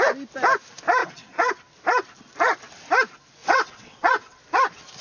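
Leashed police dog barking steadily, about two barks a second, as it holds a man at bay.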